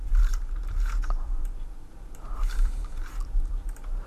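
Irregular clicks and short rustling strokes from a computer mouse and keyboard as polygon-lasso selections are clicked out, over a low steady hum.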